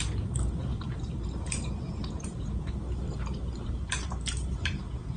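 A person chewing beef mechado, a Filipino beef stew: faint close-up chewing and wet mouth sounds, with a number of short sharp clicks scattered through.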